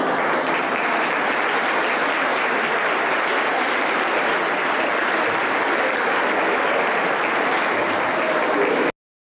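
Audience applauding steadily, a dense patter of many hands clapping in a large hall, which cuts off suddenly about nine seconds in.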